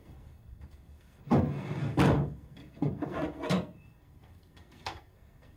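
A few sharp knocks and bangs: two loud ones close together about one and a half seconds in, two more a second or so later, and a faint one near the end.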